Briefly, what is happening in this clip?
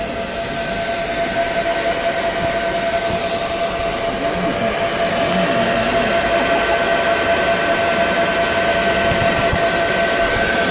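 Steady hum of a running CO2 laser marking machine.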